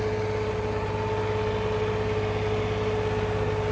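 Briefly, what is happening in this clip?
Small John Deere tractor's diesel engine running steadily under load, with a steady whine over the engine note, as it pulls a disc harrow through loose sandy soil. The rear wheels are slipping, which the mechanic puts down to too little weight on the tractor.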